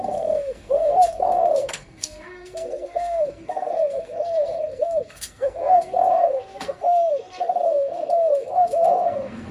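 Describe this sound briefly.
Spotted dove cooing in repeated phrases of short, low notes, with brief pauses between phrases.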